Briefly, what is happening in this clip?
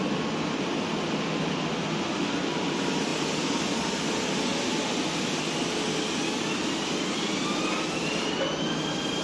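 CRRC Zhuzhou KTM Class 93 electric multiple unit pulling away.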